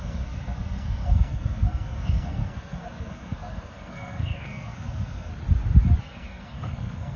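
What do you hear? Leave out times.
Outdoor evening ambience of birds and insects.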